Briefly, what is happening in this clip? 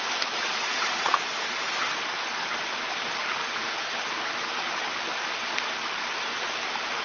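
Shallow freshwater creek running steadily over rocks, close to the water surface.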